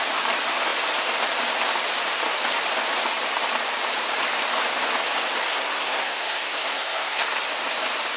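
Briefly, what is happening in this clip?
Soft, steady rain falling: an even hiss made of countless fine drop ticks, with very little low rumble.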